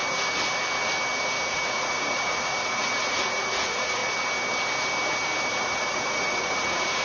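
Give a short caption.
Corded electric pet clippers running steadily, their motor and blade giving a continuous whirring hum with a thin high whine, while trimming a Yorkshire terrier's coat.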